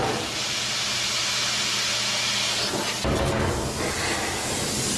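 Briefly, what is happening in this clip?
Handheld plasma cutter cutting through a truck's sheet-steel body panel: a loud, steady hiss of the arc and air jet that breaks off briefly and restarts several times as the cut is paused and resumed, over a steady low hum.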